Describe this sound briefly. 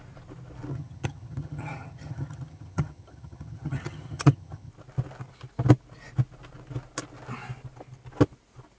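Irregular plastic clicks, taps and knocks from a Hantek 2D72 handheld oscilloscope's case being handled and fitted back together, with a few sharper knocks as it is set down and turned over. A faint low hum runs underneath.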